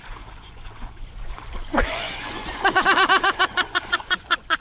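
Water splashing as a dog snaps and bites at the lake water, then a burst of hearty laughter, a fast run of 'ha-ha' pulses that starts loud about three seconds in and tails off.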